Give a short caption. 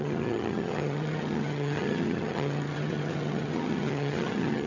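Honda PCX 160 scooter's single-cylinder engine running through an aftermarket 'super bass' slip-on exhaust: steady idle.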